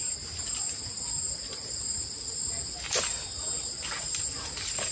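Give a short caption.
Steady, high-pitched insect chorus of crickets or similar insects.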